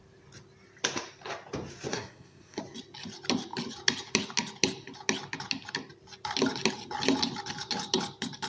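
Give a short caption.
Metal fork beating pancake batter in a glass measuring jug, with quick scraping and clinking strokes against the glass.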